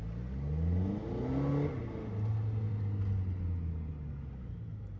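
Car engine accelerating hard, its pitch climbing for about two seconds, then dropping at an upshift and pulling on steadily before easing off, heard from inside the car.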